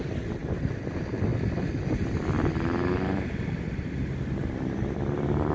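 Wind buffeting the microphone as a steady low rumble. Two drawn-out pitched calls sound over it: a short one about two and a half seconds in and a longer, louder one near the end.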